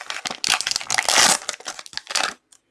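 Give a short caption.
Plastic wrapping crinkling and rustling as graded trading-card slabs are unwrapped by hand.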